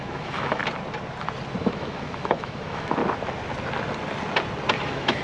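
Ford Bronco driving a rough dirt trail: a steady low engine and road rumble with scattered sharp clicks and knocks throughout.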